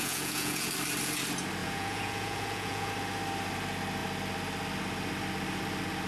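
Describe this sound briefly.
Komatsu PC50UU mini excavator's diesel engine running under load as it crawls on its tracks onto a truck's trailer. Its pitch steps up and down as the controls are worked.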